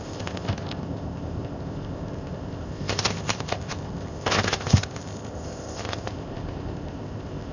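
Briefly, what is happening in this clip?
Three spells of crackling, dense clicks and snaps, over a steady low rumble.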